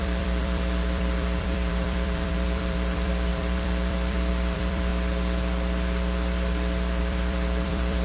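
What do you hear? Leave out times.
Steady electrical mains hum, a low buzz with a stack of higher tones, over constant hiss, unchanging throughout.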